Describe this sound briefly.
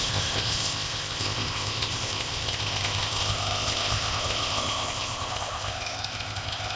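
Ghazi 65 hp tractor's diesel engine working hard, hauling a heavily loaded sugarcane trolley, its pitch shifting as it strains.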